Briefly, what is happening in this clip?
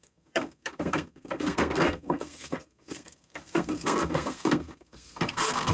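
Irregular rustling, bumping and thuds from a phone being handled and carried around, its microphone rubbed and knocked in a small room.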